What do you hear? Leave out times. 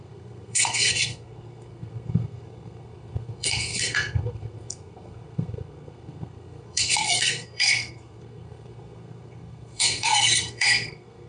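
Metal spoon scraping and clinking against a glass bowl in seven short strokes, some in quick pairs, as yogurt is spread over chana chaat.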